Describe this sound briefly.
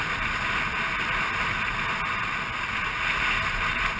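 Scooter riding along a road.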